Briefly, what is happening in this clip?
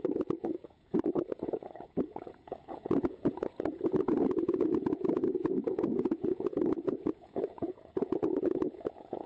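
Scuba regulator exhaust bubbles gurgling, heard underwater.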